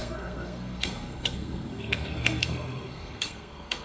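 Click-type torque wrench tightening the connecting-rod cap bolts to about 18 N·m: a handful of short, sharp clicks at uneven spacing.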